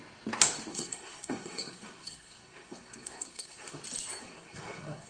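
Great Dane scrambling after a flashlight beam: a string of knocks and thumps from its movement, the loudest about half a second and a second in, with smaller ones following.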